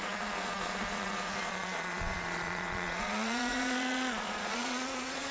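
Nitro RC car engine buzzing at high revs, one steady note with strong overtones. It rises in pitch about two and a half seconds in as the throttle opens, drops back briefly a second later, then climbs again.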